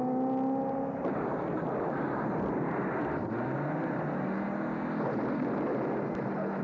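Loud vehicle engine noise over a dense rumble as a pickup truck flips over and tumbles onto its roof. A pitched engine note sounds at the start, and another rises in pitch about three and a half seconds in.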